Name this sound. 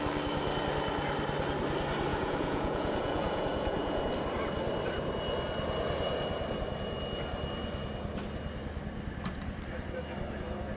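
engine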